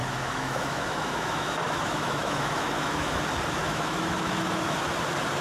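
Steady vehicle engine noise: a low hum under an even hiss, with one short click about two seconds in.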